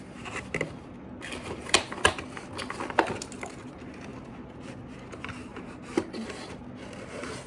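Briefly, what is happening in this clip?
Cardboard packaging being handled: a box insert and box lifted and turned, giving scattered scrapes, rustles and knocks.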